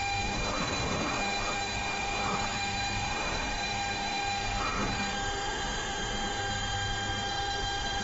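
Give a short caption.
Stepper motor driving a linear stage at a steady slow feed during a homing move, giving a faint, steady whine of several pitches.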